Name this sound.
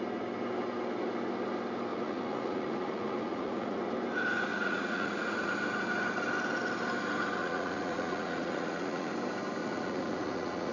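bandsaw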